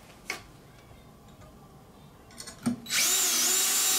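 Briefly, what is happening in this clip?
Power drill driving a screw through a steel shade-mounting bracket into the wooden window frame.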